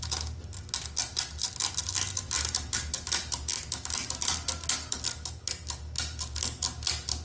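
Needle-nose pliers clicking and tapping on the rusted steel of an old Sears table saw's blade elevation shaft and its thin washer: many quick, irregular metal clicks, several a second, over a low steady hum.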